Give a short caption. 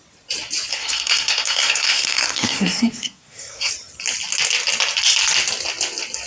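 Rapid clicking and tapping on a hard terrazzo floor: a kitten's claws as it scampers after a small ball.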